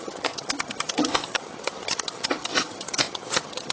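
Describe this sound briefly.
Wood campfire crackling and popping in a dense run of sharp snaps.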